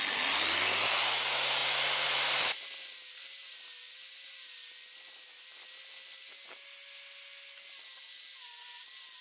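Angle grinder with a wire brush wheel winding up and scrubbing rust off old steel rebar. It is loudest for the first few seconds, then settles to a steady whine with a rasping brush noise.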